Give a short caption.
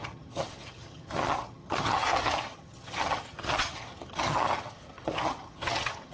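Spatula stirring caramel-coated popcorn in a disposable aluminum foil pan.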